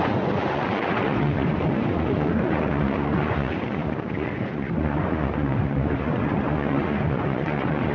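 Wind buffeting the microphone at speed, with a steady low rumble of rolling over a rough concrete road surface.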